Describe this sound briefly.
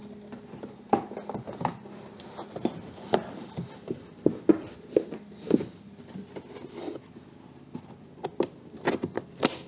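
Handling noise from the car's rear interior trim: irregular knocks, clicks and rustling as the old carpet lining is worked loose and lifted out.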